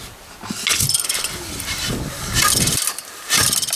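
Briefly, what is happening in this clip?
Wooden weaving sword being worked through the yak-hair warp of a ground loom: three rustling, scraping strokes.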